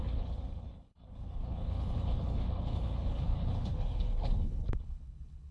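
Light aircraft's propeller engine idling steadily. About four and a half seconds in there is a single sharp click, and the engine then winds down and stops.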